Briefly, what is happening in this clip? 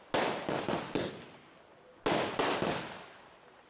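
A consumer fireworks battery (cake) firing shot after shot.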